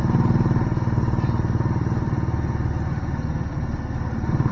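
Small motorcycle engine of a motorized tricycle running steadily as it drives along, heard from inside the sidecar cab.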